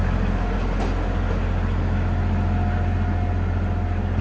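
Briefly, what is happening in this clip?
Engine of a homemade log splitter running steadily at idle.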